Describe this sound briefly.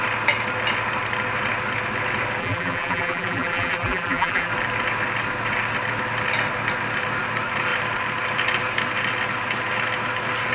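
Milling machine running a gear cutter through a tooth space of a 4340 chromoly steel gear blank at finish depth: a steady machining drone with a constant hum, and a few sharp ticks.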